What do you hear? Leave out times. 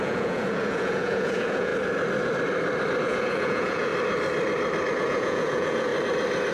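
Radio-controlled scale model trucks running: a steady mechanical drone with a constant mid-pitched hum.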